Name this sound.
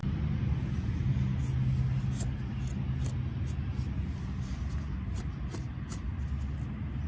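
rumble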